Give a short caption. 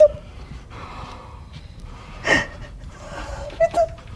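A distressed person breathing hard.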